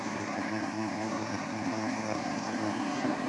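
Diesel engines of a Caterpillar 545C grapple skidder and a loaded Kenworth T800 log truck working hard together at steady revs, a loud, even drone as the skidder pushes the truck uphill.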